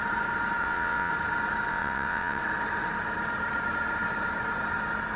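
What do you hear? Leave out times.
Falconi all-geared radial drilling machine running, with a steady mechanical hum and a high, even whine from its motor and gearing.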